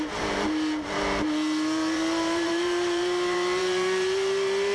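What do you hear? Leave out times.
Porsche GT3 Cup race car's 3.8-litre flat-six engine at full racing pace, heard from inside the stripped cabin. The engine note climbs steadily and falls away suddenly several times, as on upshifts and braking.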